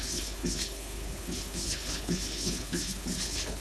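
Dry-erase marker writing on a whiteboard: a run of short strokes as words are written out.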